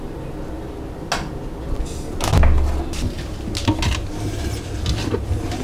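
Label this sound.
washing machine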